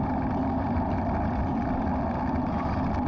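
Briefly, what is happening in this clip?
A motor vehicle's engine runs steadily at low speed, with road and wind noise, unbroken throughout.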